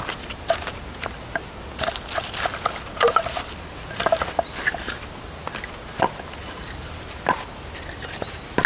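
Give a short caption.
Short lengths of cut branch wood knocking and clattering together as they are lifted one by one off a stacked pile, a string of irregular sharp wooden knocks.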